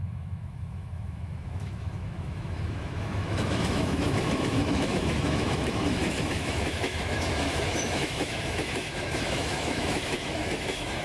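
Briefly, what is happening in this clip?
2TE10Ut twin-section diesel locomotive approaching, the low drone of its two-stroke diesel engines slowly growing louder.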